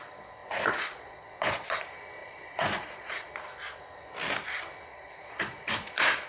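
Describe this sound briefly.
Kitchen knife cutting green eggplant into chunks on a wooden cutting board: irregular knocks of the blade against the board.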